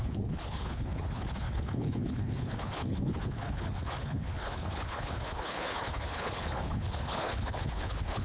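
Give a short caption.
Wind buffeting the microphone with a low, gusty rumble.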